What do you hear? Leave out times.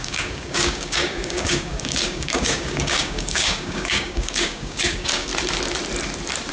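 Hands patting and pressing a soft minced-meat loaf mixture flat on oiled baking paper.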